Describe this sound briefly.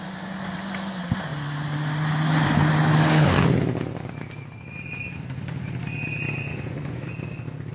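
Rally car engine running hard on a gravel stage, growing louder as the car approaches.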